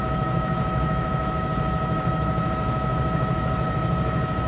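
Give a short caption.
Helicopter in flight, heard from inside the cabin: a steady low rotor rumble under a constant turbine whine.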